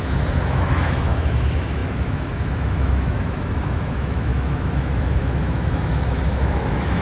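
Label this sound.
traffic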